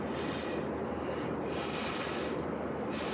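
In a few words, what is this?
breath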